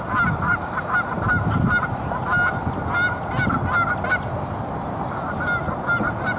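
A flock of birds honking: many short calls in quick, overlapping succession, over a low background rumble.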